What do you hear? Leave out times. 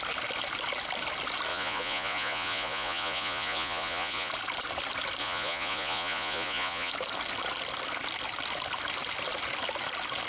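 Steady trickle of running water, an even crackling hiss that does not change.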